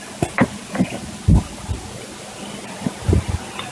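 A handful of light clicks and knocks as alligator-clip test leads and a multimeter are handled on a wooden table to short the battery and read its current. Several clicks come in the first two seconds, then a short run of duller thumps a little past three seconds.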